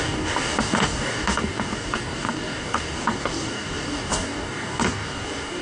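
Scattered light clicks and taps from a small servo-driven robotic feeding arm as it moves and stabs food with its fork, with one louder click about four and a half seconds in.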